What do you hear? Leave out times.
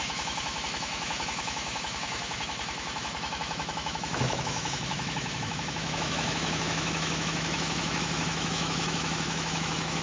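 Engine-driven homemade bandsaw mill running while its blade saws through a teak log, with a fast, even beat.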